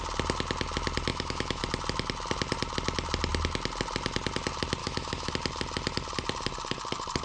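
M17B miniature single-cylinder four-stroke model engine running steadily on its first start, a rapid even string of sharp firing pops. It is being run dry, before any cooling water has been put in its hopper.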